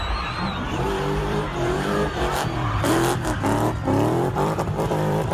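A spinning car's engine revving hard, its pitch sweeping up and down again and again, then held high near the end, over the hiss of the rear tyres spinning and sliding on the tarmac.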